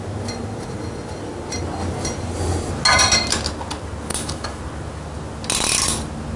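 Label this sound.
ratchet wrench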